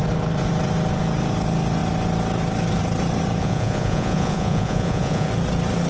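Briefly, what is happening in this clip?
Twin engines of an outrigger boat running steadily at speed: a loud, even drone that holds without letting up.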